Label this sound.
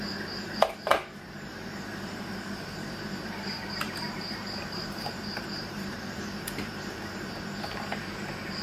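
multi-tool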